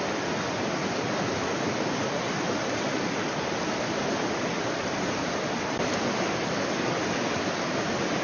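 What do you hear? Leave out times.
Shallow river running over stones, a steady rushing of water.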